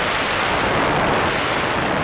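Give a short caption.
Airflow rushing over the microphone of an action camera carried on a flying FPV model plane: a loud, steady hiss.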